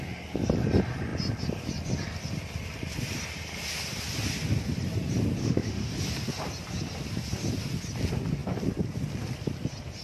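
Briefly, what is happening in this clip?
Wind buffeting a phone microphone in gusts, an uneven low rumble that rises and falls.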